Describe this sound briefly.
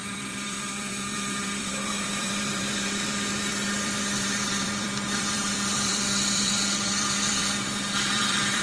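Water-cooled CNC router spindle milling aluminium sheet.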